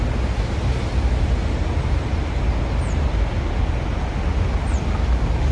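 Steady low rumble of street traffic from buses and cars on the road, growing louder right at the end.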